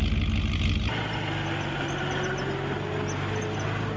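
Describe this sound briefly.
Engines of 1957 Chevrolets running at low speed as the cars drive slowly past, a deep rumble.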